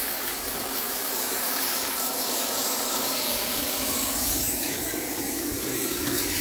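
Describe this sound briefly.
Oxy-propane cutting torch hissing steadily as it melts the heads off steel rivets.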